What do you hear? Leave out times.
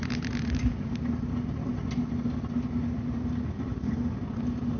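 A steady low machine hum with a few light clicks and knocks.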